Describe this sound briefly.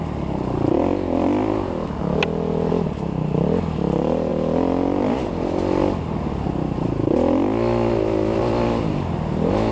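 Enduro dirt bike engine heard from the rider's helmet camera, revving up and dropping off again and again as the throttle is worked through tight turns. There are occasional knocks and rattles from the bike over the rough trail.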